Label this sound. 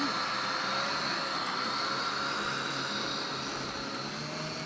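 RC plane motor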